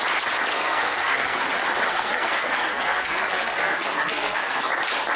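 Audience applauding: a steady, dense clapping from a roomful of people.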